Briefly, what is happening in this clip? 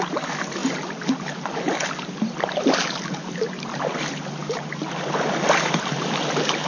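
Double-bladed paddles of a tandem kayak dipping into and pulling through calm lake water, with irregular splashes and drips from the blades.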